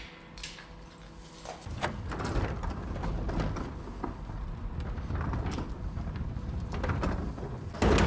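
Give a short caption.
Electric refuse compactor truck at work.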